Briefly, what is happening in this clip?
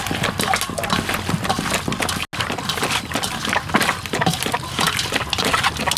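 Raw frog pieces squelching and slapping wetly against each other and a stainless steel bowl as they are kneaded by hand with seasoning: a rapid, uneven run of small wet smacks and clicks.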